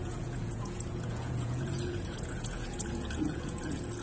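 Used engine oil trickling in a thin, steady stream from a motorcycle engine's drain hole into a plastic basin while the oil is drained for an oil change.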